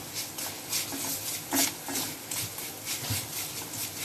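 A silicone spatula stirring and scraping across a kadai, making irregular soft scrapes and taps about once a second, as semolina and chopped nuts are dry-roasted in a little ghee.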